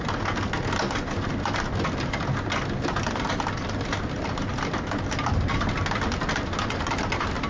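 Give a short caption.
Steady rain during a thunderstorm, with many sharp, irregular ticks of drops striking a hard surface.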